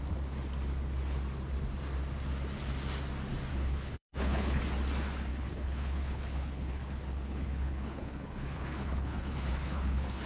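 Boat's engine running steadily at trolling speed, with wind buffeting the microphone and water rushing past the hull. The sound drops out for an instant a little before halfway.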